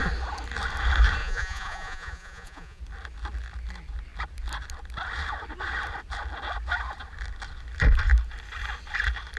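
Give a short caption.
Skis scraping and hissing over snow on a run.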